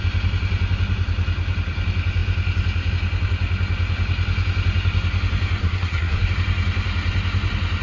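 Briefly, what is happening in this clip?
John Deere 2020 tractor's diesel engine running steadily under load while it pulls a haybine cutting hay, with a faint clatter of the cutting machinery.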